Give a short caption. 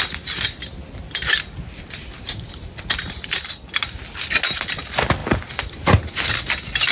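Irregular sharp clicks, taps and knocks of camp gear being handled as pieces of a campfire cooking tripod are fitted together.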